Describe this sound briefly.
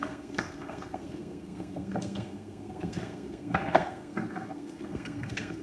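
Spatula stirring and scraping thick chocolate avocado mousse in a plastic blender jar: soft scrapes, squishes and small clicks.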